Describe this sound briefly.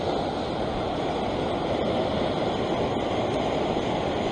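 Sea surf washing and breaking over shoreline rocks in a steady rush, with wind buffeting the microphone.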